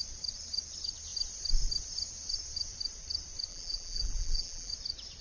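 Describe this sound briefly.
A steady chorus of night insects with a rapid, even pulsing trill.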